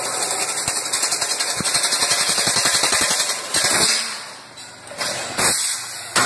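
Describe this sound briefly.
Automatic chain-link wire mesh weaving machine running: a fast, even metallic clatter that swells and fades, with a few sharp knocks standing out.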